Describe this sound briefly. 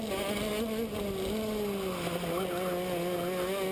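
Shifter kart's 125cc two-stroke engine running hard on track, its note climbing and dropping again and again as it accelerates and slows through the corners.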